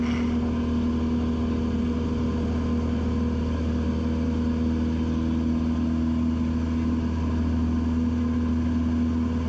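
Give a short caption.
Single-engine light aircraft's piston engine and propeller droning steadily in level cruise, heard from inside the cockpit: a constant low rumble with a strong steady hum that never changes in pitch or loudness.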